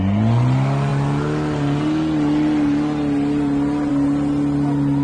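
Modified 4x4 Jeep's engine revving hard under full load as it climbs a steep dirt slope. The revs rise over the first second, hold high and steady, then start to drop near the end.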